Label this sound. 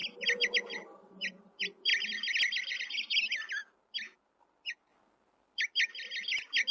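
baby birds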